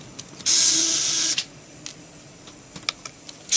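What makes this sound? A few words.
electric screwdriver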